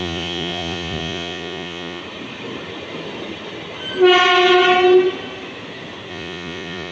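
Indian Railways passenger train rolling steadily past. A single loud locomotive horn blast lasting about a second sounds a little past the middle.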